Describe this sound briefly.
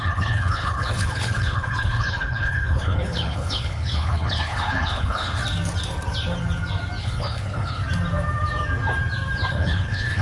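Outdoor animal calls.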